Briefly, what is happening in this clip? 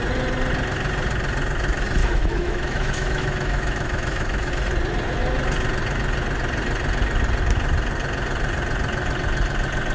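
Tractor engine running steadily at low speed as the tractor creeps in reverse.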